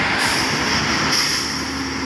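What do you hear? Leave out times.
Heavy trucks and buses climbing a winding hill road, their diesel engines working under load with tyre and traffic noise as they pass one after another.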